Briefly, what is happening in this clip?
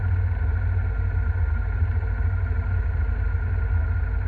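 Ford Escort Mk2's engine idling steadily, heard from inside the cabin with a deep, constant low hum.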